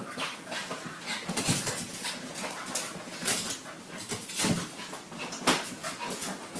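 A puppy and a small dog play-fighting: scuffling with short dog noises coming at irregular intervals.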